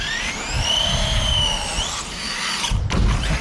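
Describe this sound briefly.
Electric motor of a radio-controlled car whining as the throttle is worked, its pitch sweeping up and down, with a few sharp knocks.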